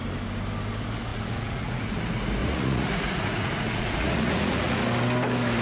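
Off-road vehicle's engine pulling through rough terrain at steady revs, then revving up and getting louder about four and a half seconds in. The hiss of the tyres on the ground grows from about halfway.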